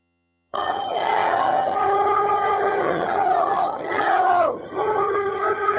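Concert crowd cheering and shouting, many voices overlapping, starting about half a second in.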